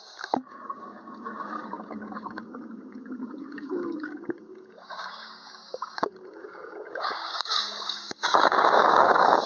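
Muffled underwater pool sound: water sloshing and gurgling around a swimmer, with a loud rush of bubbles about a second before the end.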